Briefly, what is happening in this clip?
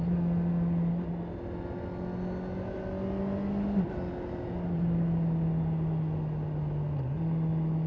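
2024 Honda CB650R's inline-four engine and exhaust pulling at road speed. The note rises and falls as the throttle is opened and rolled off, getting louder several times, with a few short dips in pitch.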